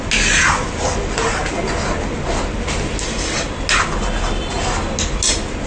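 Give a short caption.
Steel spoon stirring thick kheer in a steel pan, with a few short scrapes and clinks of the spoon against the pan.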